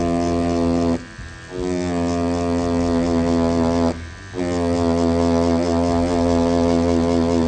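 Tattoo machine running with a steady pitched buzz while tattooing into silicone practice skin, stopping briefly twice, about a second in and again just past the middle.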